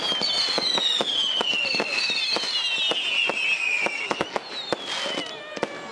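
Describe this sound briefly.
Fireworks display: a rapid run of bangs and crackles from bursting shells, with several high whistles gliding down in pitch.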